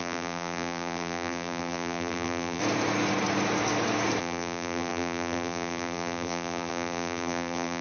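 Flake ice machine running: a steady motor hum under a constant patter of ice flakes dropping from the machine onto the pile of flake ice below.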